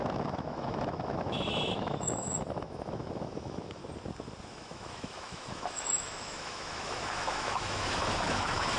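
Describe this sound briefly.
Road vehicle driving along a mountain road, heard from inside with the window open.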